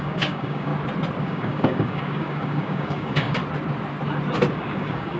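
Steady background rumble with a low hum, broken by a few short, sharp clicks at uneven intervals.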